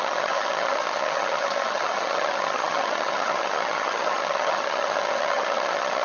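Cabin noise inside a KiHa 261 series diesel express railcar moving slowly past a station platform: a steady mechanical hum and hiss with a steady mid-pitched whine.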